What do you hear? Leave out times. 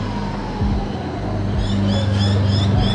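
A distant siren wailing, its pitch slowly falling, over a low steady hum.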